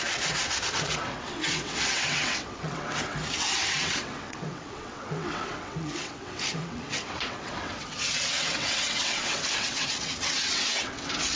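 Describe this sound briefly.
A scouring sponge rubbed in strokes over fresh cement mortar, float-finishing the render on a concrete window reveal.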